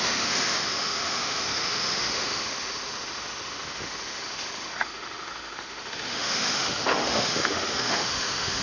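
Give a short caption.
Vehicle engine running steadily while riding slowly along a town street.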